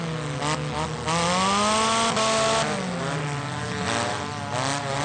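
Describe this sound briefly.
Engines of several demolition derby cars revving up and down again and again as they drive and ram each other on a dirt track, with a couple of sudden knocks of impact.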